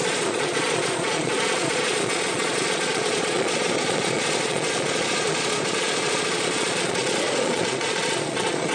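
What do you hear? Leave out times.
Modified four-stroke 120cc underbone motorcycle engines revving hard through racing exhausts.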